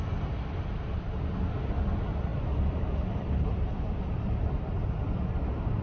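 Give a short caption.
Steady low rumble of road and engine noise inside a car's cabin while it drives along a highway.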